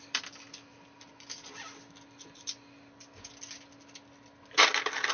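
Small plastic game chips clicking against each other and the tabletop as they are picked out of the box and set down. There are a few light clicks, then a quick run of clatter about four and a half seconds in.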